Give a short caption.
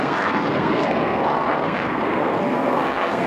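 Jet noise from F-15J Eagle fighters, twin turbofan engines running loud and steady as the jets climb out after takeoff and bank overhead. The tone shifts abruptly a few times.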